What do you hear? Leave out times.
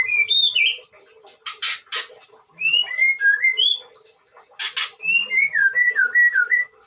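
White-rumped shama (murai batu) singing in its cage after a full moult into new feathers: short runs of quick, clear whistled notes alternating with loud harsh notes, with short pauses between phrases.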